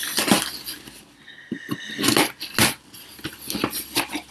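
A cardboard parcel being opened with scissors: snipping and scraping at the tape and packaging, with two sharp clicks a little past halfway, the second the loudest.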